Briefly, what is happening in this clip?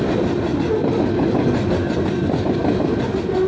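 Canadian Pacific coal train's open-top coal cars rolling past close by: steady noise of steel wheels running on the rails, with a constant droning tone underneath.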